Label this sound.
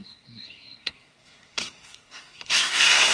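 paint scraper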